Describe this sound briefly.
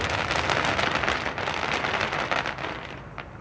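Aerial firework shell bursting loudly.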